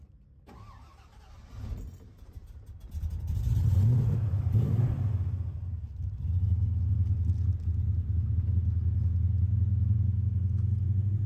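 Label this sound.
truck engine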